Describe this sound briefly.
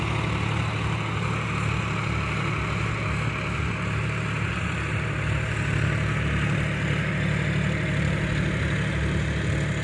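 John Deere 5050D tractor's three-cylinder diesel engine running steadily under load while pulling a laser land leveler through dry soil.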